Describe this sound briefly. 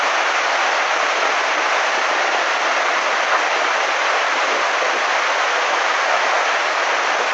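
Muddy flash-flood torrent rushing past in a steady, unbroken wash of water noise.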